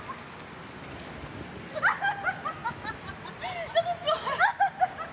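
Several raft riders laughing over the rush of water, the laughter breaking out about two seconds in, in short bursts.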